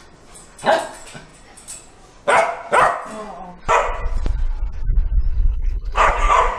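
Dog barking: single sharp barks about a half, two, two and a half and three and a half seconds in, then a longer run of barking near the end. A low rumble runs underneath from about three and a half seconds in.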